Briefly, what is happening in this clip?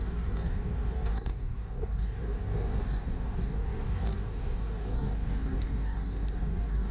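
Wind buffeting a bicycle racer's GoPro microphone at speed, a loud steady rumble, with scattered sharp clicks from the bike.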